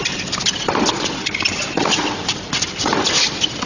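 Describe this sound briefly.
A tennis rally on a hard court.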